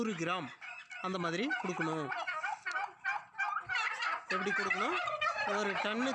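A flock of domestic turkeys calling, with a fast rattling gobble from about two to four and a half seconds in.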